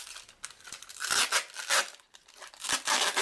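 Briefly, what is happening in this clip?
Plastic wrapping crinkling and tearing in a series of short bursts with pauses between, as it is pulled off a handheld keyboard.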